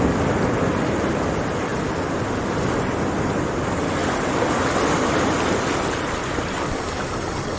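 Sea waves washing in steadily, with wind on the microphone; a short, louder surge about six and a half seconds in.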